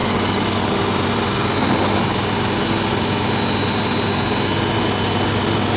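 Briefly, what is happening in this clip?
Demag AC 615 crane's diesel engine running steadily at raised revs while the hydraulics raise the boom.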